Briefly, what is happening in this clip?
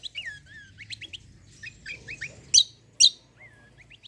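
Caged kecial kombo songbird singing in loud, rapid phrases of chirps and trills, one burst after another with short pauses between.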